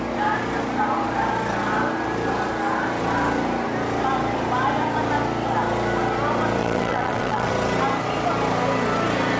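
Many indistinct voices of a crowd at once, over a small engine running steadily underneath.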